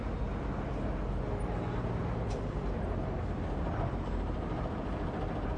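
Old lorry's engine running steadily as the truck rolls up and comes to a stop, with a light click about two and a half seconds in.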